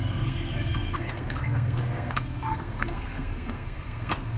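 Light clicks and taps of a Simpex camera flash unit's plastic housing as its top cover is fitted back on by hand, scattered irregularly, with the sharpest click near the end.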